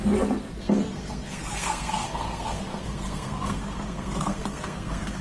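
Two light clicks as a stainless steel vacuum flask is picked up and its lid lever pressed, then milky tea pouring faintly from the flask into a mug.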